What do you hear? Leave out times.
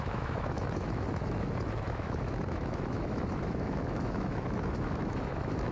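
2006 Mini Cooper S on the move: a steady dense noise of engine, tyres and wind with a low engine hum underneath.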